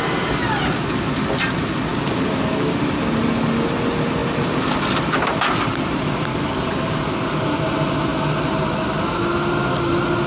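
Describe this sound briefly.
Ford F350 Super Duty dump truck running steadily while its raised dump bed is lowered.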